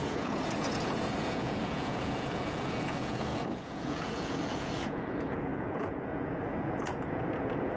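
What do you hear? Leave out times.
Boeing 737 built-in airstairs unfolding and extending from under the forward door.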